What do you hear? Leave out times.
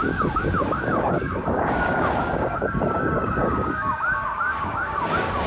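A freight train of autorack cars rolling past, with a high wailing tone that warbles up and down over it many times.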